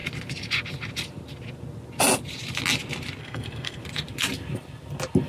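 A few short, faint rips and paper rustles of a paper sticker being peeled off its backing sheet and pressed onto a planner page. A sharp tick about two-thirds through is the loudest sound.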